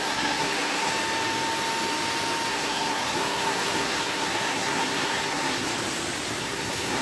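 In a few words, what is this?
electric motor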